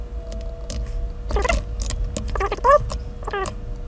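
Computer keyboard typing in scattered key clicks over a faint steady hum, with a few short pitched calls that rise and fall, the loudest about three seconds in.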